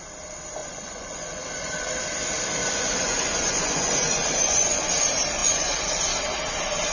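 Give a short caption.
ÖBB class 1293 Siemens Vectron electric locomotive passing close at the head of a container freight train.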